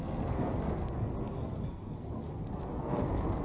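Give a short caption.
A snowboard sliding fast over snow while being towed, with wind rushing over the microphone.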